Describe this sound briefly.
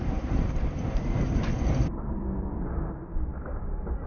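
Wind buffeting the microphone of a bike-mounted action camera riding at speed in a bicycle race pack, a steady rumbling rush with tyre and road noise. Spectators' voices and shouts come through faintly behind it.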